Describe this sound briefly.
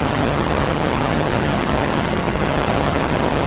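Fast mountain river rushing over boulders and rapids: a steady, even rush of water with no breaks.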